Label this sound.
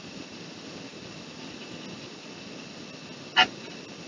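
taps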